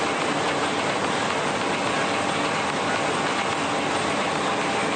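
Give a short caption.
A train running along the track: a steady, loud running noise of wheels on rails that goes on without a break.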